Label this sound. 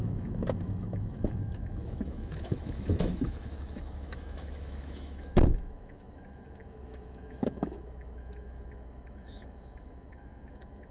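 car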